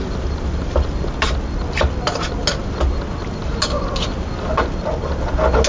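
Broad beans being pushed and dropped by hand into a metal cooking pot: irregular light clicks and taps, with a quick cluster of them near the end.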